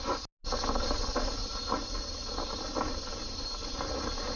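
Wind rushing over the microphone and a low rumble while riding a 125cc Yamaha Filano scooter down a rough, steep dirt track. The sound cuts out completely for a split second about half a second in.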